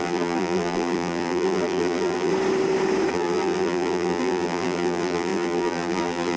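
Boeing 747-400 jet engines running steadily, heard inside the passenger cabin as the aircraft taxis: an even rushing hum with a steady low tone through it.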